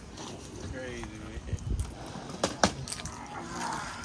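A few sharp clicks and knocks of things being handled on a folding table while a boxed RC car is picked up, the loudest pair about three seconds in, with a faint voice in the background.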